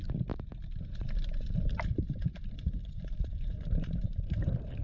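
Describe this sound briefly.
Underwater sound through a freediver's camera.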